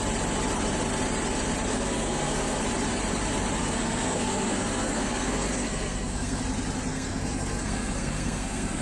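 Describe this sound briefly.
Fire engine's diesel engine idling steadily, an even low hum that does not change.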